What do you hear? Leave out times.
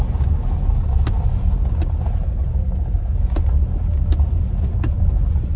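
Car cabin road noise while driving on a gravel road: a steady low rumble from the tyres and body, with scattered small clicks and ticks from loose stones.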